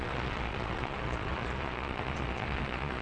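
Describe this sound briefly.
Steady rainfall.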